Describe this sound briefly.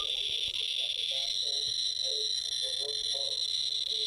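Gamma spectrometer's audio output: a dense random patter of low blips with scattered higher pips, the low sound mostly from technetium-99m gamma rays in a patient and the high pips from natural background radiation.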